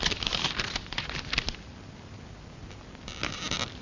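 Paper rustling and crinkling, as sheets or an envelope are handled: a run of crackly sounds lasting over a second, then a shorter burst near the end.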